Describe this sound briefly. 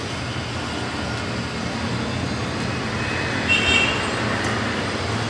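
Steady low background rumble.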